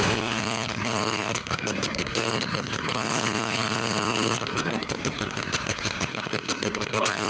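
Steady electrical buzz, a hum with many even overtones, cut through by many brief dropouts.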